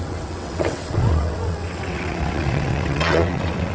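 Truck engine idling steadily, growing stronger a little over half a second in, with a couple of sharp clicks, one about half a second in and one near the end.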